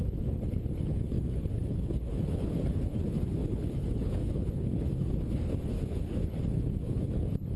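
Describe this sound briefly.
Rushing air buffeting the microphone of a camera mounted on a hang glider in flight: a steady low rumble.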